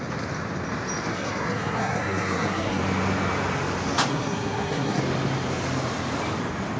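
Long freight train of boxcars rolling slowly past, a steady noise of steel wheels on the rails that swells midway, with one sharp metallic click about four seconds in.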